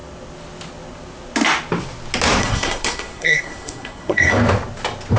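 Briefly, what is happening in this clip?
Clicks and a thump from the lid and detergent cap of a National top-loading washing machine.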